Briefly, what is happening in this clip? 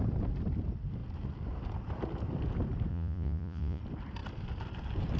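Mountain bike riding over an off-road grass and dirt trail: tyres rumbling and the bike rattling and knocking over bumps, under steady wind noise on the microphone.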